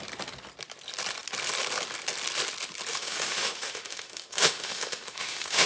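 Plastic LEGO parts bags crinkling and rustling as they are handled and pulled out of the box, with two sharper, louder crinkles about a second apart near the end.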